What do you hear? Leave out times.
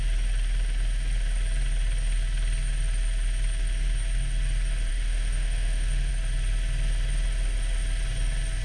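Helicopter running in flight, heard from inside the cabin with the door open. A steady low rotor drone carries a thin, steady high whine above it.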